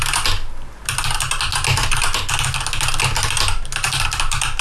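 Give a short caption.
Fast, continuous typing on a Varmilo 109 Calculator JIS keyboard with electrostatic capacitive (non-contact) switches: rapid key clicks with a few brief pauses.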